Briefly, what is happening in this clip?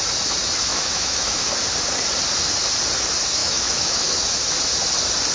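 Steady, high-pitched drone of cicadas calling in chorus.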